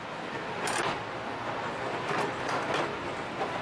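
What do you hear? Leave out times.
Short sharp clicks and scrapes of metal tools on a circuit board: long-nose pliers holding a replacement diode's lead while a soldering iron works the joint.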